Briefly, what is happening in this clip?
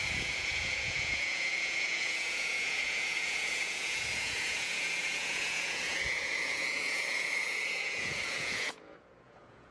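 Foam cannon on a Sun Joe electric pressure washer spraying thick soap foam, a loud, steady hiss of spray.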